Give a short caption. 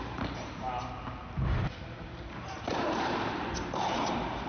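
Tennis balls struck by racquets and bouncing on an indoor hard court, a series of sharp hits that echo in the hall.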